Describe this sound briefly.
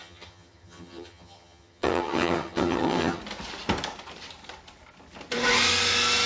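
Food processor blending almond flour and powdered sugar.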